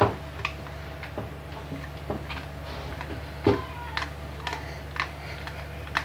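Metal spoon pressing and tapping damp biscuit crumbs down into a small clear plastic container, making irregular light clicks and ticks, with one louder knock a little past the middle. A steady low hum runs underneath.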